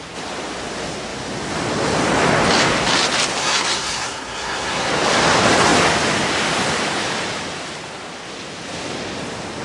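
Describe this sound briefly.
Sea surf breaking on a beach, rising and falling in about five slow surges, the first the loudest.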